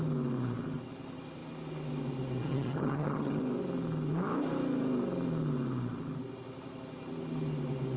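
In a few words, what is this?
car exhaust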